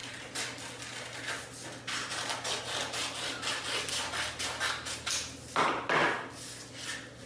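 Small scissors snipping through folded printer paper in a quick run of short cuts. A few louder paper rustles come a little past the middle.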